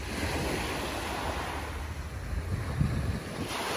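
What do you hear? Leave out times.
Small waves breaking and washing up onto a sandy beach.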